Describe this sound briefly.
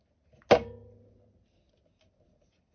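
A plastic hot glue gun set down on a table.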